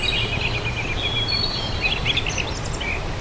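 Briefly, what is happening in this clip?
Outdoor nature ambience of songbirds chirping and calling over a steady background hiss.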